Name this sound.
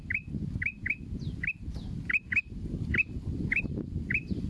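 bulbul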